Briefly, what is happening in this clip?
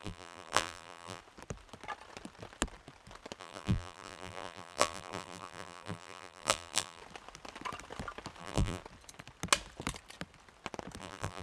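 A small axe splitting firewood into kindling on a chopping log.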